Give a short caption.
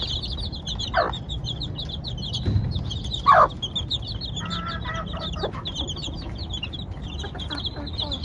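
A brood of two-week-old chicks peeping continuously in rapid high chirps, with a mother hen clucking among them.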